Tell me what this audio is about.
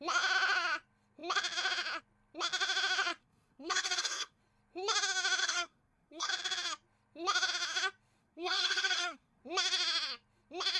Sound effects > Animals
A baby goat kid bleating. Human imitation.